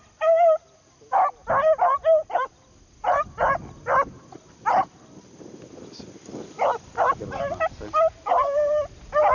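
Beagles baying in bursts of short barks and yips with pauses between, some notes held longer near the end: rabbit hounds giving tongue on a scent line.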